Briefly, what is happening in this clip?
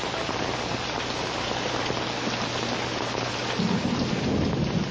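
Steady heavy rain.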